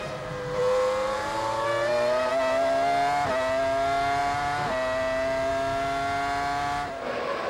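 Onboard sound of a 2000 Formula One car's 3.0-litre V10 at full throttle: a high engine note that climbs slowly and steadily, with two brief breaks in it. Near the end it cuts off and gives way to more distant, unpitched track noise.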